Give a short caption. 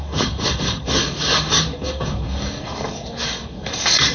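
A sponge dabbing white acrylic paint onto a stretched canvas: soft, irregular dabs.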